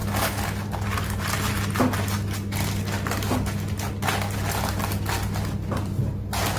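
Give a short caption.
Baking paper crinkling and rustling as hands tuck and press it down into a glass baking dish, in stretches broken by short pauses.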